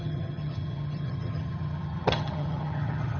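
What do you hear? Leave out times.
Steady low electrical hum.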